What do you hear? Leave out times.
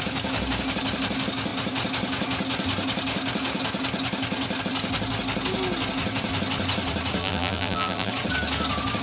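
Boat engine running steadily, with a rapid, even knocking beat.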